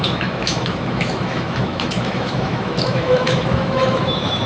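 Eating rice by hand: fingers squishing and pressing wet rice against a plate, with scattered small clicks, over a steady background noise.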